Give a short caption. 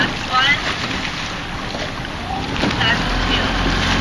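A motor boat runs at low speed.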